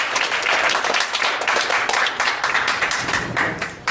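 A small group of people applauding with hand claps. The clapping is dense at first, then thins out and fades near the end, with a last single clap.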